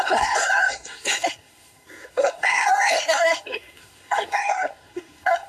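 A man wailing in a high, exaggerated sobbing cry: about four long, wavering cries with short breaks, the last one held on a steady pitch.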